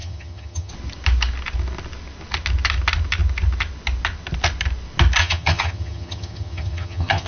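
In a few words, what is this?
computer keyboard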